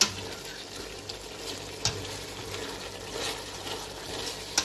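Diced chicken breast sautéing in oil in a steel pot: a steady sizzle, with a stirring utensil knocking sharply against the pot three times.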